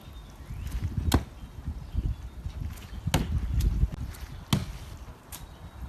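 Thrown SOG throwing knives striking the wooden target board: three sharp thunks a second or two apart, the third the loudest, then a fainter knock.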